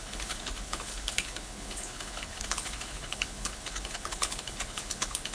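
Typing on a computer keyboard: a run of quick, irregular key clicks, over a steady low hum.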